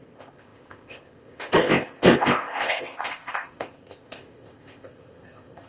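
Refrigerator door ice dispenser worked by a dog's muzzle: ice cubes clatter out in a rapid run of hard clicks for about two seconds, starting a little under one and a half seconds in.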